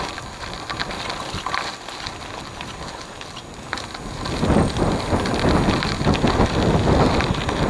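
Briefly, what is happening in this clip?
Cross bike tyres rolling over a gravel track: a steady crunching hiss with scattered small pops of stones.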